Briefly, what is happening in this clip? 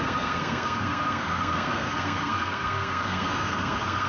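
Steady, loud machinery running noise with a constant high-pitched whine over a rough low rumble, unchanging throughout.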